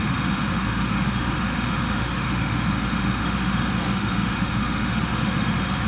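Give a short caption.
JCB backhoe loader's diesel engine running steadily under load as the rear bucket digs soil and swings it up to a dump truck.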